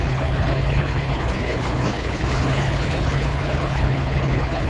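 Heavy truck engine running steadily under the house being moved, a continuous low drone.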